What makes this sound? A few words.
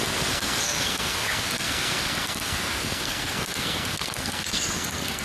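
birds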